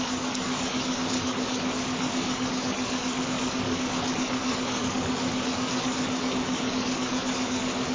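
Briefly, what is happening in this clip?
Steady rain-sound track, an even hiss of falling rain, with a steady low hum-like tone held underneath as the embedded frequency tone.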